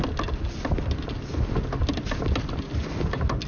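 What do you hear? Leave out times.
Footsteps crunching through fresh, deep snow: a run of irregular crunches and clicks.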